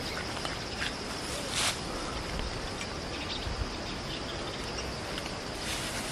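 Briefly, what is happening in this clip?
Leafy bean plants rustling and brushing as someone walks through them and picks greens.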